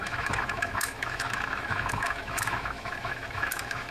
Sound effects > Natural elements and explosions
Water swirling with bunch of clattering.